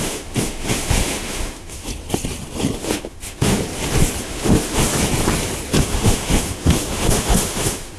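Rustling and crinkling of camping gear being handled, with irregular crackles and soft knocks, stopping abruptly near the end.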